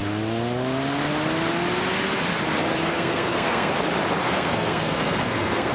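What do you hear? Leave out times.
Motorcycle engine on the move.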